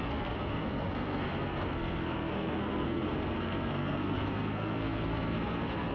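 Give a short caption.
Onboard engine of a D1 JRX dirt race car running at racing speed.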